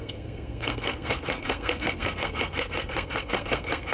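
Airsoft rifle firing a steady stream of cover-fire shots, about six a second, with a brief break just at the start before the firing resumes.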